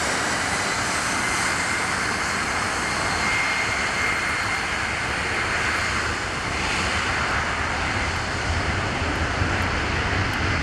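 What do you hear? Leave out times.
Boeing 747's four jet engines spooling up to take-off thrust.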